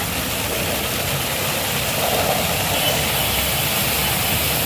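Fountain jets splashing steadily into a pool: a constant rushing hiss of falling water with a low rumble beneath.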